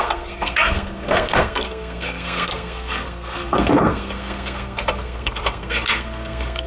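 Ratchet wrench and spark plug socket working the spark plug out of a Predator small engine: scattered metallic clicks, clinks and rubbing, with one louder clunk about three and a half seconds in.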